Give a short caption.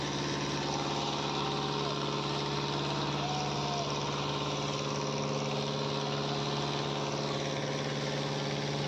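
Farmtrac 60 tractor's diesel engine running steadily at close range.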